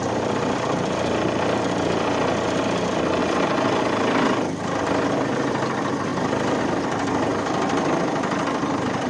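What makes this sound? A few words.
outboard motor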